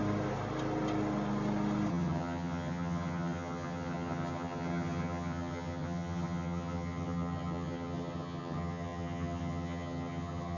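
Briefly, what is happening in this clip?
Troy-Bilt riding lawn mower's engine running steadily as the tractor drives across the lawn.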